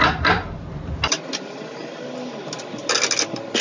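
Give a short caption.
Metal gas-hob burner caps clinking and clattering as they are dried with a cloth and set back onto the burners one by one. The sharp clinks come irregularly.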